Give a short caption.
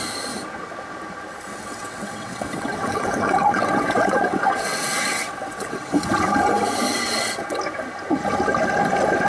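Scuba diver's breathing underwater.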